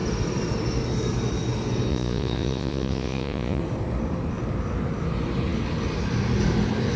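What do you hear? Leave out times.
Street traffic noise, a steady low rumble.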